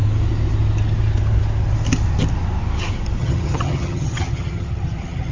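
Steady low hum of a four-cylinder car engine idling, with a few faint clicks over it.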